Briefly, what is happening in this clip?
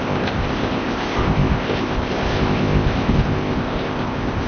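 Loud, steady rush of whitewater rapids around a kayak, with low rumbling buffeting of water and wind on the camera microphone.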